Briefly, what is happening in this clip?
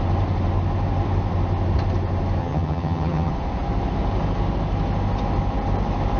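A 1964 Volkswagen Beetle's 1500cc air-cooled flat-four engine running steadily, heard from inside the cabin with a strong low drone.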